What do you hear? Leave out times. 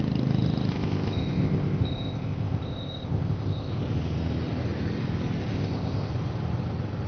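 Steady road traffic noise dominated by a nearby engine running at an even speed.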